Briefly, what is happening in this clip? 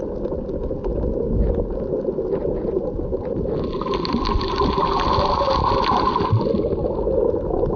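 Underwater water noise picked up by a submerged camera: a steady, muffled low rush of water.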